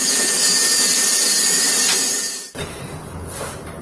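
A handheld rotary tool running with a grinding bit against the edge of an iPhone XS Max's stainless-steel frame: a steady high hiss with a thin whine. It stops abruptly about two and a half seconds in, leaving only a few faint handling clicks.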